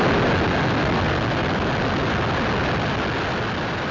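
Falcon 9's nine Merlin 1D first-stage engines just after liftoff: a steady, deep rush of rocket exhaust noise that slowly grows fainter as the rocket climbs.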